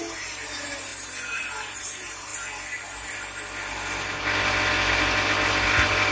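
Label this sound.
dust collector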